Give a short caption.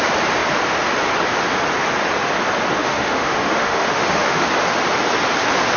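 Low surf breaking offshore and washing up a flat sandy beach.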